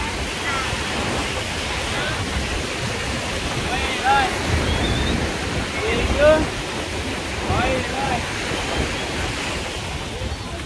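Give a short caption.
Crowded beach ambience: small waves washing in at the water's edge and wind on the microphone under the mixed chatter of many beachgoers.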